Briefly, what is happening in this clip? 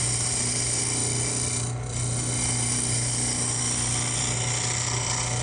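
Roughing gouge cutting a spinning wooden spindle blank on a wood lathe turning at about 1800 RPM: a steady hiss of shavings being cut over the hum of the lathe motor.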